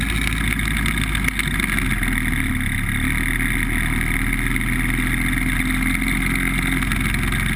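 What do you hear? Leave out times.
BBV2+2 hovercraft's engine and fan running steadily under way, a constant loud drone that holds the same level throughout.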